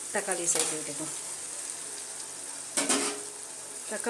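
Onions and green chillies sizzling in oil in an aluminium pot as chopped tomatoes are tipped in and stirred with a metal spoon. A louder, short rush of sizzling and scraping comes about three seconds in.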